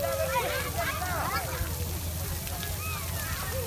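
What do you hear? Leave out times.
Steady spray of a ground-level splash fountain's water jets falling on wet paving. Many children's voices shout and chatter over it throughout.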